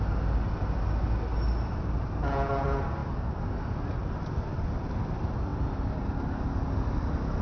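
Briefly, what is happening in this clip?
Busy street traffic: a steady rumble of engines.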